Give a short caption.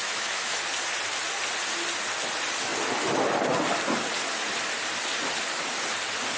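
Steady rain.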